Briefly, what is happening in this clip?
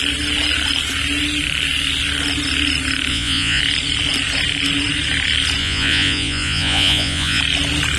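A dense chorus of rice-field frogs calling: a steady mass of many overlapping fast-pulsed calls, with a lower layer of croaks beneath.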